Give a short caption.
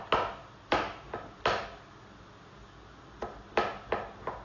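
Kitchen knife chopping canned whole peeled tomatoes on a cutting board: irregular sharp knocks, single or in quick runs of two or three, each with a short ring.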